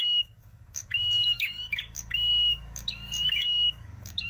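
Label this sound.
tailorbird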